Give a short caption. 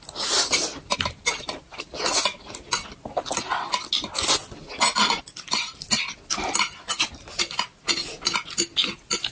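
Close-miked eating sounds of two people eating noodles and dumplings: chewing, with frequent irregular small clicks of metal chopsticks against the plates.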